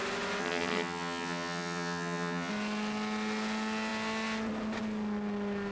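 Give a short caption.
VVL-swapped Nissan Sentra SE-R four-cylinder racing engine, heard from inside the car under hard driving.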